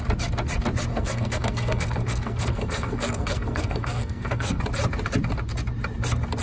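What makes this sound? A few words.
ratchet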